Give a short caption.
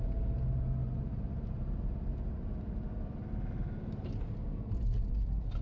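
Toyota 1KD-FTV four-cylinder turbodiesel pulling away and accelerating, heard from inside the cabin: engine rumble with a siren-like turbo whine rising as it takes off.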